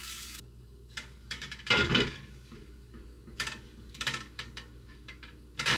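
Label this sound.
blender, frying pan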